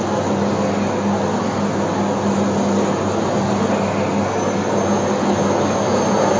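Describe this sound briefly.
Delta Lux DL-0836 cyclone canister vacuum cleaner running on carpet: steady motor and airflow noise.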